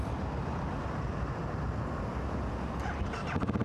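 Single-cylinder 652 cc engine of a 2008 BMW G650 Xchallenge dual-sport motorcycle running as the bike rides along, a steady rumble. About three and a half seconds in, the engine's even firing beat comes up louder and more distinct.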